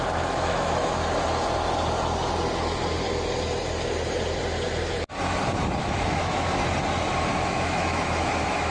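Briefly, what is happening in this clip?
Fiat 480 tractor's diesel engine running steadily while driving a wheat thresher: a fast low engine chug under a steady wash of machine noise.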